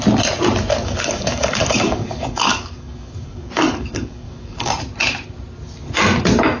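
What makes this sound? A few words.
screwdriver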